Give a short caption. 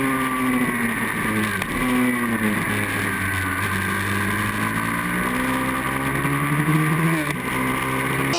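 Onboard sound of a racing pit bike's small single-cylinder engine revving hard, its pitch rising and falling over and over as it accelerates out of corners and backs off into them.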